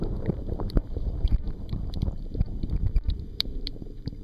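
Muffled underwater water noise against a submerged camera housing: a low rumble with scattered sharp clicks and ticks, busy in the first half and thinning to a few sparse clicks toward the end.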